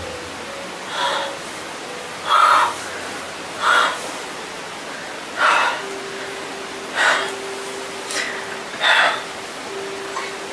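A man's heavy, distressed breathing: seven sharp breaths, about one every second and a half.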